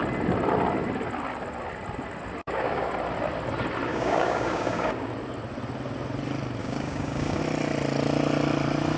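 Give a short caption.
Firefighting helicopter flying over, its rotor and engine running steadily.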